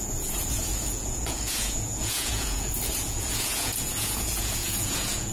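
Plastic-wrapped plastic chopping board being handled and set down, its cling film rustling and crinkling in several short bursts over a steady background hum and a faint high whine.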